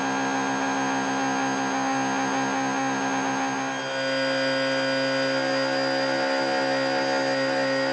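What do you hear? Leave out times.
Coleman rechargeable QuickPump air-mattress pump switched on.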